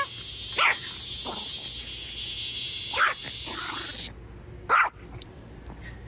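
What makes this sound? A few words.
cicada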